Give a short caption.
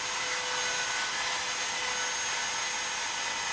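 BobsCNC E3 CNC router's spindle running with a steady high whine as the bit cuts into the wood board, its pitch wavering slightly a few times.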